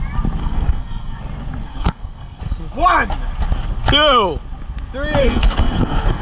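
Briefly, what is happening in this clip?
Wind buffeting a GoPro microphone by a river.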